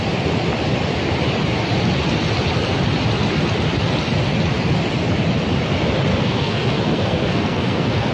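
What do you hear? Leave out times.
Strong wind blowing across the microphone, over the steady noise of ocean surf breaking on the shore.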